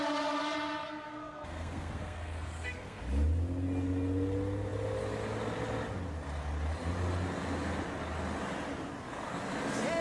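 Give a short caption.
Fire trucks' sirens and air horns over a diesel engine, from two trucks in turn.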